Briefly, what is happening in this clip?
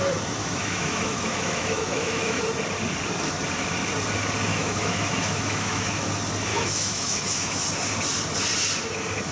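Flatbed cutting plotter running as it cuts printed overlay sheets: a steady machine hiss over a low hum.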